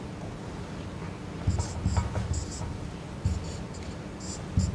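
Marker writing on a whiteboard: two runs of short, high, squeaky strokes, starting a little under two seconds in.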